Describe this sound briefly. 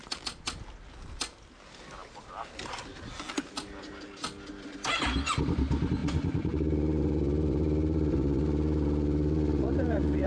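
Boots splashing through a shallow puddle.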